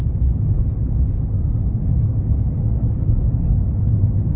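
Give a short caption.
Car driving, heard from inside: a steady low rumble of engine and road noise, with a few faint clicks.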